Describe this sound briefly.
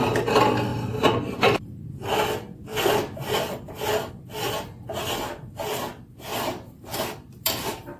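Threaded metal retaining ring being screwed by hand onto a meat grinder's head to hold a plastic stuffing tube, its threads rasping.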